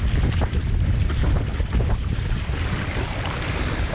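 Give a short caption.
Wind buffeting the camera microphone over water rushing and splashing along the hull of a Musto Skiff sailing fast in a gusty breeze.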